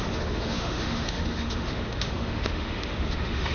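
Steady low rumble of wind buffeting the microphone outdoors, with a few faint clicks.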